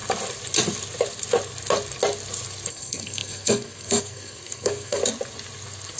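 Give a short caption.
Sliced onions frying in melted butter in a multicooker's bowl and stirred with a fork, with a run of sharp clicks and taps over a steady sizzle.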